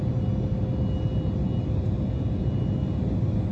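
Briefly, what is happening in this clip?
Cabin noise of an Embraer E175 in its climb after takeoff: the steady, loud rumble of its GE CF34 turbofan engines and rushing air, with a steady hum at one pitch and a faint high tone that flickers on and off.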